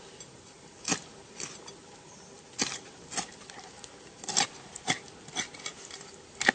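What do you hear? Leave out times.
A large knife working a whole red fish on a wooden board: irregular sharp taps and clicks of the blade against the fish and board.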